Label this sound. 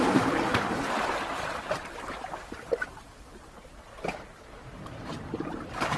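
water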